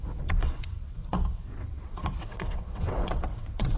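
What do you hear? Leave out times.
Irregular plastic clicks and knocks as hands unclip and pull off a car's air filter housing and intake hose, with a steady low hum underneath.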